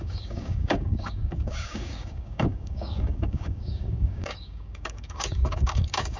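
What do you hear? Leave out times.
Plastic lower dash trim on a Jeep Wrangler JKU snapped and pressed into place, with clicks, knocks and the hanging keys rattling.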